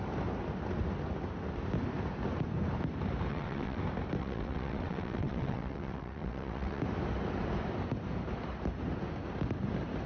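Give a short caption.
Kerala temple-festival fireworks (vedikkettu) going off in a dense barrage: a continuous rumble of explosions with frequent sharper bangs, shells bursting in the air overhead.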